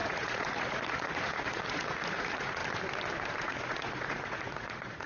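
Audience applauding: dense, even clapping that fades away near the end.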